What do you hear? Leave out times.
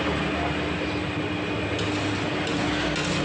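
Rolled ice cream machine's refrigeration unit humming steadily under the cold steel pan.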